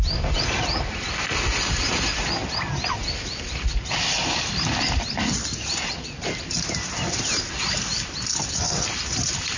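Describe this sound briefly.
African elephant grazing close by: irregular tearing and rustling as its trunk pulls up grass.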